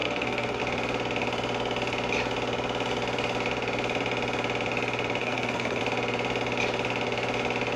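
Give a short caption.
Film projector running: a steady mechanical whirr and clatter from its motor and film-advance mechanism.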